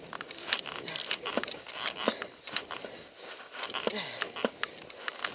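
Scattered clicks, knocks and snow crunching as a stuck or tipped snowmobile is handled in deep powder, with no engine running. There are two short falling grunts, one at the start and one about three and a half seconds in.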